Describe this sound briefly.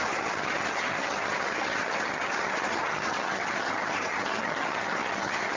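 Audience applauding: many people clapping together in a dense, steady applause.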